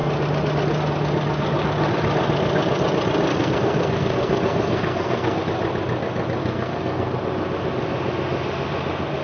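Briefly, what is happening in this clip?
Engines of antique farm tractors, among them John Deere two-cylinder models, running as the tractors drive past one after another.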